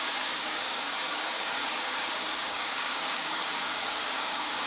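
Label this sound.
stage fountain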